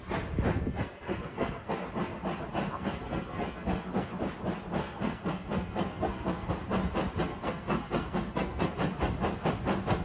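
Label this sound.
steam locomotive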